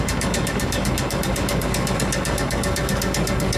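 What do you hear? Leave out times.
Farm machinery running steadily.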